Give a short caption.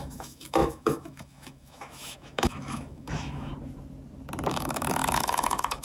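Paper handling: a notebook's pages and its kraft-card sleeve sliding and rustling under the fingers, with scattered light taps and clicks.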